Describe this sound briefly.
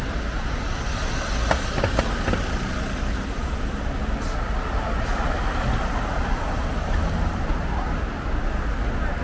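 City street traffic: a steady hum of passing cars.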